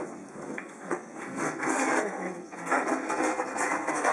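Clattering and rustling as people rummage through kitchen equipment, a dense run of quick clicks and rustles that gets busier about one and a half seconds in.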